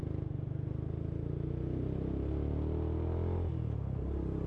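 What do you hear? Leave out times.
Motorcycle engine running while riding, its pitch rising and falling again and again as the throttle opens and closes.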